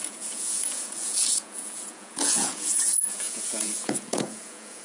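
Handling noise of a phone being moved about: short bursts of rustling and scraping, the loudest about two and a half to three seconds in, then two sharp knocks close together near the end.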